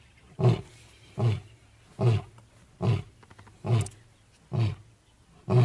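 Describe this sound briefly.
Male lion roaring.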